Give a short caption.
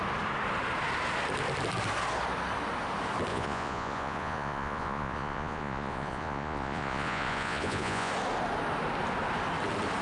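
Road traffic on a busy multi-lane highway: cars passing one after another, their tyre and engine noise swelling and fading several times.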